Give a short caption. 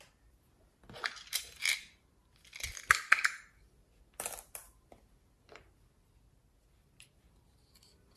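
Hands handling small plastic cases and items.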